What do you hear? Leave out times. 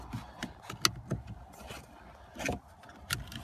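Scattered sharp plastic clicks and knocks as hands pry at and work the clips of the red positive-terminal cover on a Toyota Prius's 12-volt battery, over a steady low hum.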